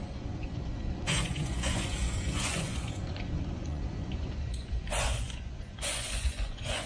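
Hand trigger spray bottle squirting water onto the hot charcoal under a grill: about seven short hissing sprays, some in quick pairs, each with the trigger's click. The water damps the coals so they don't flare up and burn the meat.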